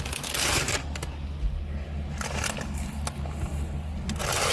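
Short bursts of crinkling and handling noise: a cluster about half a second in, a brief one near the middle and a louder stretch near the end, over a low steady hum.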